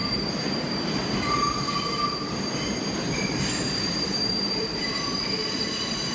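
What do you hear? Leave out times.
NYC subway R142/R142A train running through the tunnel.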